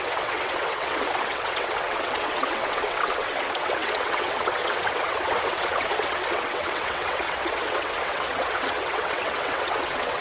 中路坑溪, 桃米里 Puli Township - Sound streams
Sound streams
Zoom H2n MS+XY